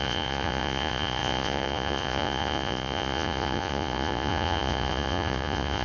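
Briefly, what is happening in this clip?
EMD SD40-2 and SD40-3 diesel locomotives working hard as they pass close by, their 16-cylinder 645 engines revved up to pull a freight up a grade.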